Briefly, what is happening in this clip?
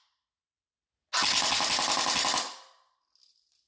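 Snow Wolf PPSh-41 electric-blowback airsoft gun firing two full-auto bursts: a rapid, even rattle of the gearbox cycling with the blowback working the charging handle back and forth.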